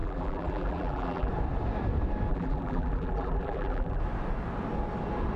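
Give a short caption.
Airbus A220's Pratt & Whitney PW1500G geared turbofan engines howling at low thrust: steady whining tones over a deep rumble.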